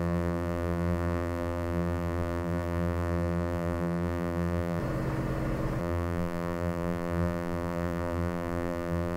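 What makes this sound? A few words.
hum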